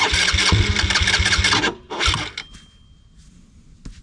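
Electric starter cranking the Can-Am Renegade 110 XXC's 110 cc engine, turning it over in even pulses without it catching: a hard start on a brand-new machine. The cranking stops just before two seconds in, a short second crank follows, and then it goes quiet.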